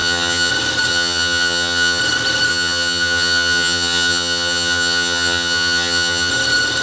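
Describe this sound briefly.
Marvel MV460 vertical band saw cutting rectangular steel tubing under coolant, a steady high-pitched ringing whine over the machine's running hum.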